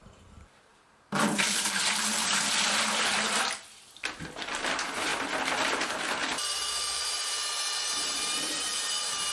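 Water poured from a pot into a plastic bucket in two long pours. About six and a half seconds in, a corded drill with a mixing paddle starts and runs with a steady whine, mixing thinset mortar in the bucket.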